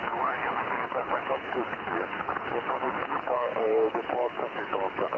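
A French-speaking voice coming from a Yaesu HF transceiver's loudspeaker: amateur radio voice on the 40-metre band, narrow-sounding and overlaid with steady band noise and hiss.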